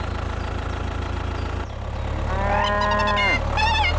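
A cow mooing about two and a half seconds in, the call held and then dropping in pitch at its end, followed by a short wavering call. Under it runs a steady low tractor-engine drone.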